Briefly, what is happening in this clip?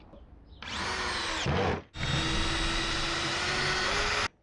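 Power tools working wooden battens in several separate runs, cut off abruptly between them; in some runs the motor's whine rises and falls in pitch as a cordless drill speeds up and slows down.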